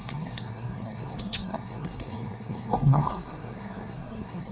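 Computer keyboard and mouse clicks: scattered single taps while shortcuts are used in a 3D modelling program. A brief low voice sound, a murmur, comes about three seconds in and is the loudest thing heard, over a faint steady high electrical whine.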